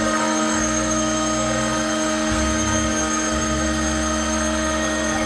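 CNC router spindle running with a steady whine while its bit carves pine on the finishing pass. Underneath, a low hum cuts in and out every second or two as the machine moves.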